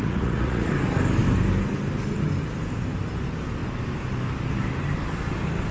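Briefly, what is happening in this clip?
City street traffic.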